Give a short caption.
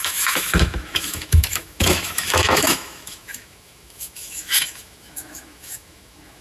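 Small clicks, taps and knocks of screws, a screwdriver and a plastic tape recorder case being handled during reassembly.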